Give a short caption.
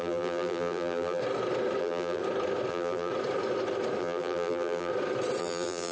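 A steel sickle blade being sharpened, a continuous scraping with no pauses.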